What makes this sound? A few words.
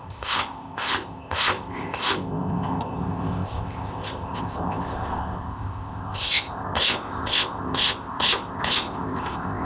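wood rasp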